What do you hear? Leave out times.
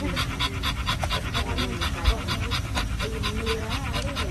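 Husky panting with its tongue out: a fast, even run of short breaths, faint.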